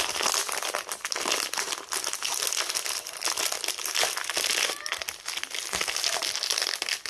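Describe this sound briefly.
Plastic bag crinkling and crackling in the hands in irregular bursts as a rolled diamond-painting canvas is worked into it.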